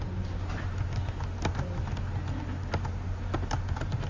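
Typing on a computer keyboard: irregular key clicks, a few a second, over a steady low hum.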